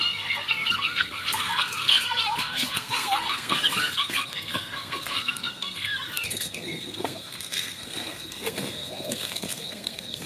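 A chorus of jackals yipping and howling: many overlapping high, wavering calls that thin out and fade about halfway through, over a steady high-pitched tone.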